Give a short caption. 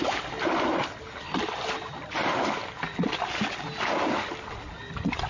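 Shallow muddy water being splashed and sloshed by hands scooping and working through it, a dozen or so irregular splashes.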